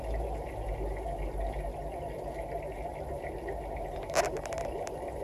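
Steady low hum and watery hiss of running aquarium equipment, such as a filter. About four seconds in there is one sharp click, followed by a few fainter ticks.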